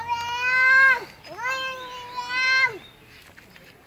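A high-pitched voice calling twice, each call held at a steady pitch for about a second and dropping at the end.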